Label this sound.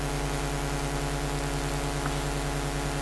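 electrical hum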